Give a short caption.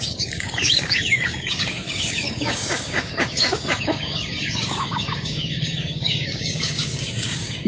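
Domestic ducks feeding in shallow water, their bills dabbling at the surface in quick runs of clicks and splashes, with birds chirping.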